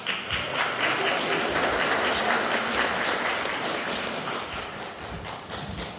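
Audience applauding in a hall, quickly swelling, then slowly dying away toward the end.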